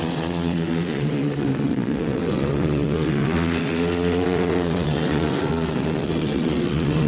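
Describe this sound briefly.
Several four-stroke racing motorcycles with manual gearboxes lapping a tight circuit. Their overlapping engine notes rise as the riders accelerate and fall as they brake and pass, over and over.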